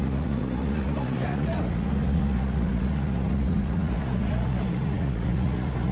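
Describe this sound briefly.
A vehicle's engine runs steadily, heard from inside the cabin while it drives along a dirt track.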